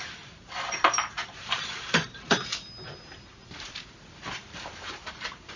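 Scattered knocks and clicks of hand tools being picked up and set down on a wooden workbench. Two of the clinks, about a second in and about two and a half seconds in, ring briefly like metal.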